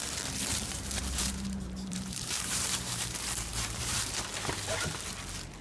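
Clear plastic bag crinkling and rustling as a new pleated cabin air filter is pulled out of it, dying away near the end.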